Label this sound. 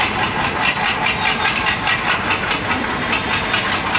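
machine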